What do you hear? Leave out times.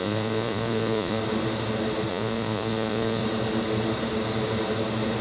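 Steady mechanical hum and whir of a small motor, unchanging throughout.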